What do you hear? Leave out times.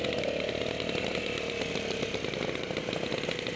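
Trials motorcycle engines running at low, uneven revs as the bikes pick their way down a rocky slope.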